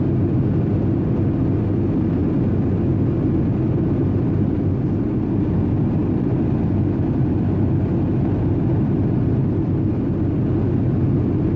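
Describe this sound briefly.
Steady, loud low rumble inside the cabin of a Boeing 737-300 on its descent: its CFM56 jet engines and the airflow over the fuselage, heard from a window seat over the wing.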